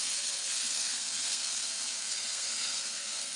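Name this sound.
steam locomotive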